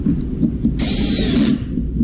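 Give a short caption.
A steady low rumble with a few light clicks and knocks of handling.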